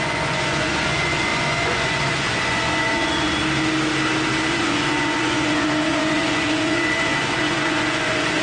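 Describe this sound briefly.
Battery-electric Raymond swing reach truck running as it drives and turns: a steady electric motor hum made up of several even tones over a noise bed.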